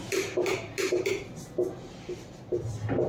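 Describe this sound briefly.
Felt-tip marker writing on a whiteboard: an irregular run of short, faint strokes and squeaks as letters are written.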